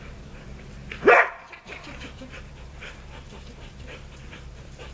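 A dog gives one short, loud bark about a second in, rising sharply in pitch. Otherwise only faint background sound.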